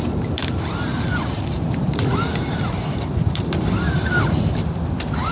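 Powered lower-limb exoskeleton walking, its joint motors giving a short rising-then-falling whine with each step, about every one and a half seconds. Crutch tips click sharply on the paving between steps.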